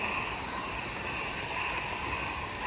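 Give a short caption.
Steady running noise of a model train layout, with a model Union Pacific Big Boy steam locomotive rolling along the track amid the hall's background din; no clear rhythm.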